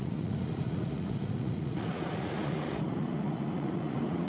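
Jet airliner engines heard from inside the cabin: a loud, steady low rumble, with a brighter hiss added for about a second some one and a half seconds in.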